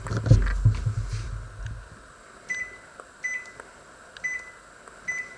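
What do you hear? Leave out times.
Panasonic microwave oven's control panel beeping as its buttons are pressed.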